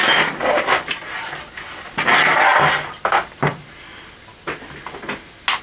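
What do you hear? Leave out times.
Handling noise from a foam RC flying wing and its control linkage on a wooden table.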